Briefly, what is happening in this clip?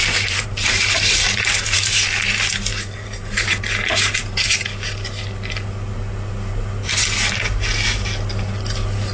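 Baking paper rustling and crinkling in short, irregular bursts as hands fold and pinch puff pastry parcels on it.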